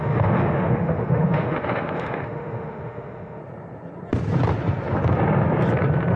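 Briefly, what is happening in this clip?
Aerial firework shells bursting in the distance.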